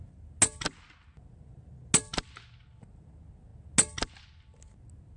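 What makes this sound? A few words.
air rifle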